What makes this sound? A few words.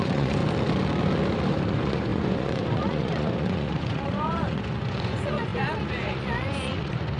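racing lawnmower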